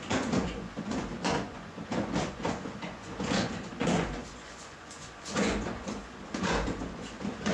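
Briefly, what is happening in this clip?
Hard plastic parts of a plastic storage cabinet knocking and clicking irregularly as they are pushed and fitted together during assembly, with scraping between the knocks.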